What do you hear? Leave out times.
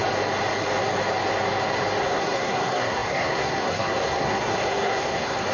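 AEG Lavamat Protex L72475FL washing machine running a stage of its wash programme.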